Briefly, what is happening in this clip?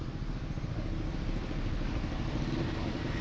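Street traffic.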